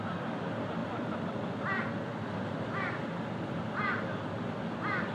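Four short, harsh animal calls about a second apart, starting about one and a half seconds in, over a steady background rush.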